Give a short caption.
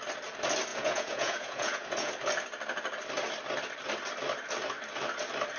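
Electric hand mixer running, its whisks beating eggs and sugar in a pot with a fast, rattling whir.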